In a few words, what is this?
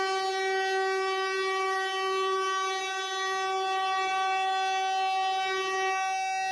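train horn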